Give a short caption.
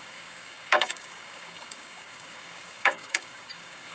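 Sharp clicks and light knocks from fishing rods and reels being handled.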